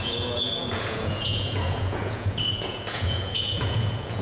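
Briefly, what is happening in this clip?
Badminton doubles rally: rackets striking the shuttlecock again and again, with sneakers squeaking and feet thudding on the court floor.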